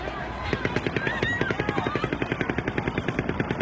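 Automatic gunfire: a rapid, even, unbroken string of shots starting under a second in, recorded on a bystander's phone, with people's voices faintly under it.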